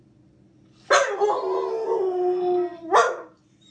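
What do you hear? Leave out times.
Dogs howling along with a tornado siren.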